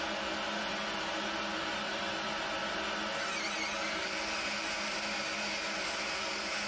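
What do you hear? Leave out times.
Fiber laser engraver running as it marks a metal Zippo lighter.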